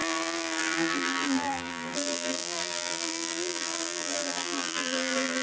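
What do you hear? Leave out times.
Two-stroke sport quads, Yamaha Banshee type, racing at full throttle. The engines are revving hard with a high wail whose pitch climbs and drops back several times.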